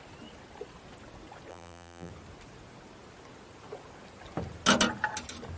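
Light water lapping against a small fishing boat's hull with a few faint ticks. About four seconds in, a run of loud knocks and clatter, like gear being handled in the boat.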